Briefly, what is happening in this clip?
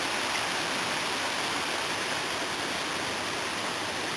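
Mountain stream flowing over rocks.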